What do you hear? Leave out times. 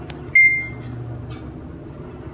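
Schindler 3300 traction elevator's floor-passing beep.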